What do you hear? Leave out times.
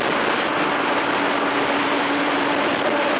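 Steady highway road noise: tyre and wind roar at speed, close alongside a roll-off truck and trailer.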